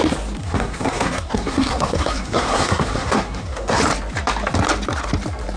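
Cardboard parcel being opened and unpacked by hand: irregular rustling and crinkling of cardboard, plastic bag and paper wrapping, with many short clicks and knocks against the table.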